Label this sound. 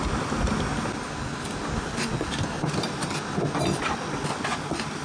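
hand tools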